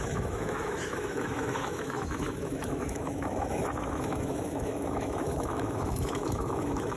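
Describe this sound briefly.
Small hard wheels of sit-down wooden boards rolling downhill on asphalt, a steady rumble, with wind on the microphone.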